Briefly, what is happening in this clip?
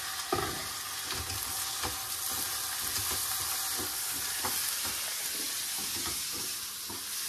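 Rice being toasted in sizzling butter in a pot for pilaf, stirred with a spoon that scrapes and knocks irregularly against the pot under a steady hiss.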